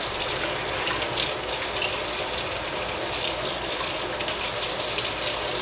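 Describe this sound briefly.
Kitchen faucet running steadily into a stainless steel sink, the stream splashing over raw mullet pieces as they are rinsed and rubbed clean by hand.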